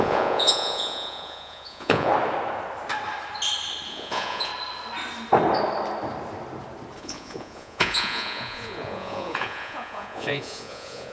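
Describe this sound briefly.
Real tennis rally.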